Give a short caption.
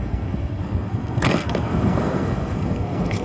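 Surf washing on a beach with wind on the microphone, a steady rushing noise.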